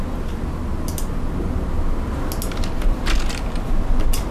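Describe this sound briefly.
Computer mouse clicks: a few scattered sharp clicks, some in quick double-click pairs, over a steady low hum.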